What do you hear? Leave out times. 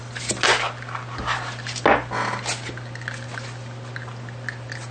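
Tarot cards being shuffled by hand: a quick run of flicks and clicks, with two louder snaps as the cards are squared and set down on a cloth-covered table.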